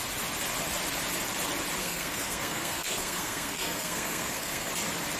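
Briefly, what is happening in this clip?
Heavy downpour: a steady hiss of rain, with occasional sharp clicks of hailstones striking hard surfaces.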